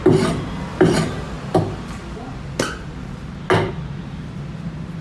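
About six sharp knocks and clatters, irregularly spaced, from a butcher working a freshly slaughtered chicken and a knife over a metal drum.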